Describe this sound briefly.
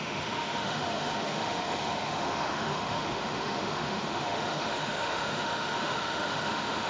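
Heat gun blowing steadily: an even rushing hiss with a faint steady whine, used to warm a fresh clear coat of epoxy resin so it flows.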